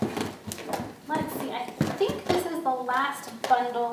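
Low, indistinct speaking voice, with a few sharp light clicks or knocks in the first couple of seconds.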